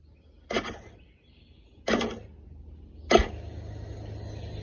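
Three knocks about a second apart from hands on a 2021 Yamaha YZ450F dirt bike, the last the loudest, followed by a faint steady mechanical hum.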